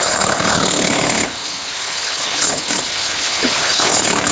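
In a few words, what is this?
rotary hammer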